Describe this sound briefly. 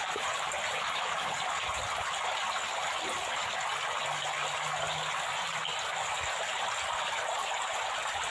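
Water running steadily down an evaporative cooling pad and splattering into the gutter beneath it, as the pad's water flow is tested.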